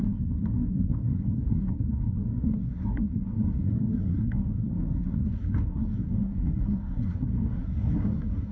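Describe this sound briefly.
Steady low rumble of wind buffeting the kayak-mounted camera's microphone, with small splashes of water against the hull now and then.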